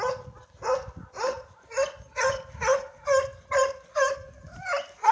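Dog barking over and over, a little over two barks a second, each bark short and at much the same pitch.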